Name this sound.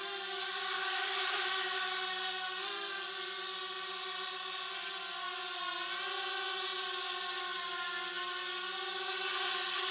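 quadcopter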